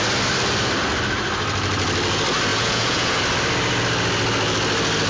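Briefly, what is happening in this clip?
Fiat 211R 'La Piccola' tractor engine running steadily as the tractor is driven about.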